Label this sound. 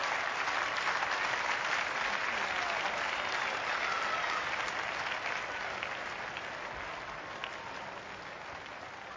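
crowd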